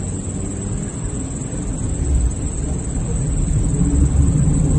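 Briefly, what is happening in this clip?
Crickets trilling in one steady, unbroken high-pitched drone, with a faint low rumble underneath.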